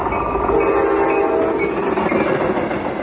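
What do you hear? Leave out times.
Passenger train rushing past close by, its wheels and cars rumbling, with the locomotive's multi-note horn sounding.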